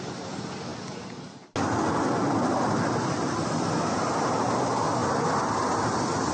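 Steady traffic noise that drops out abruptly about one and a half seconds in and comes back louder, as at an edit from one street scene to another.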